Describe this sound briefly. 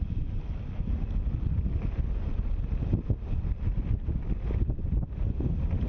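Wind buffeting the microphone of a camera on a moving mountain bike, over the rumble of the tyres rolling down a loose gravel trail. Scattered clicks and knocks come from the bike rattling over stones.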